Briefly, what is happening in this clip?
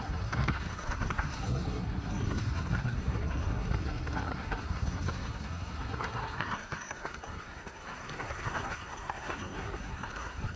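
Mountain bike descending a rough dirt trail: a continuous rattle and clatter of the bike over the ground.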